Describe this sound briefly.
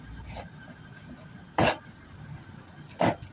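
Cleaver chopping soft roasted eggplant with garlic and chili on a wooden cutting board.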